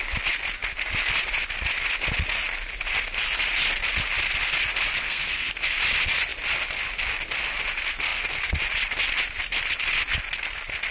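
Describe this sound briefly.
Sledge sliding fast over packed snow: a steady scraping hiss dotted with crackles and ticks, as from snow spray hitting the sledge.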